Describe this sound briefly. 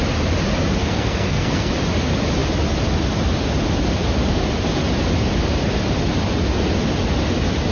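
Whitewater cascading through a narrow rock gorge.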